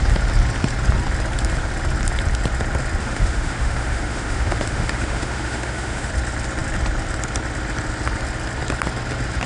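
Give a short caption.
Mini excavator's diesel engine running as it works, with a few sharp knocks.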